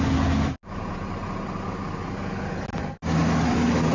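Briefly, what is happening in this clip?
JCB JS215 excavator's diesel engine started on the key: a few clicks.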